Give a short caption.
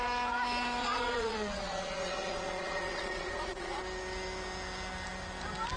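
A steady engine drone whose pitch creeps up slightly.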